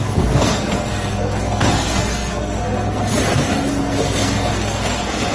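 A steady low hum, with a few sharp knocks and thumps as cardboard cases of chips are lifted off a hand truck and set down. The loudest knock comes a little past halfway.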